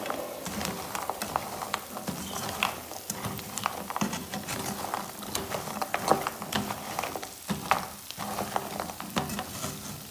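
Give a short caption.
A spoon stirring coconut cubes in a frying pan as the sugar syrup dries into a crystallized coating, with scraping and frequent clicks of the spoon and pieces against the pan over a faint sizzle.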